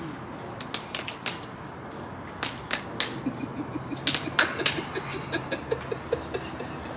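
Sharp hand slaps and claps in an uneven string: a few about half a second in, then more in loose clusters from about two and a half seconds in.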